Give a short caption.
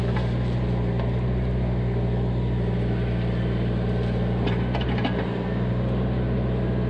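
Bobcat E20 mini excavator's diesel engine running steadily as the bucket works through brush, with scattered cracking and snapping of branches.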